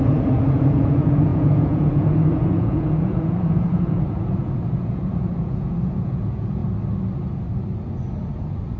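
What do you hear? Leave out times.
Elizabeth line Class 345 electric train pulling out of an underground station, its traction motors whining in several tones that rise steadily in pitch as it accelerates away.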